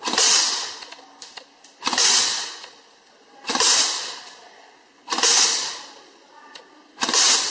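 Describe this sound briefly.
Semi-automatic side-feed wire stripping and crimping machine (WPM 2008A2) cycling.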